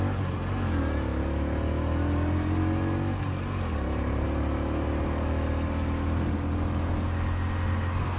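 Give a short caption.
Motorcycle engine running under way as the bike rides along a road.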